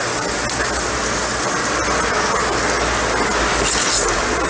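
Meatballs frying in hot oil in a cast iron pan, a low, steady sizzle. A short, sharper hiss comes about four seconds in, as another raw ground-chicken meatball is set into the pan.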